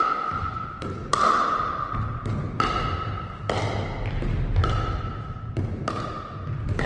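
Pickleball paddles striking a plastic ball in a rally, about one sharp pock a second, each hit ringing on in a large gymnasium.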